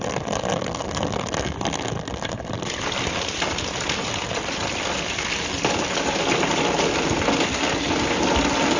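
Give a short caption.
Water falling from a height into a vessel.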